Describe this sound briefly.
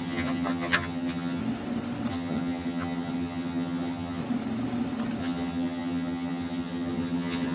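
Plastic wiring-harness connectors and bundled wires being handled and plugged together, giving scattered clicks and light rattles.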